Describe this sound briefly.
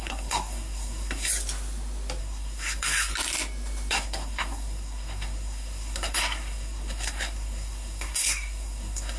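Toy cookware and plastic toy food being handled: a small steel toy frying pan and plastic pots and utensils clinking and clattering as pieces are set down and moved about. The sounds come as scattered clicks.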